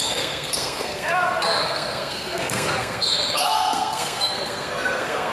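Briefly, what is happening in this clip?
Basketball game on a wooden indoor court: players' voices calling out over the ball bouncing and other sharp knocks, with the echo of a large sports hall.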